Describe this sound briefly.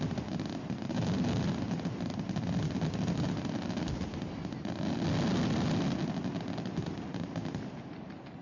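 Fireworks display.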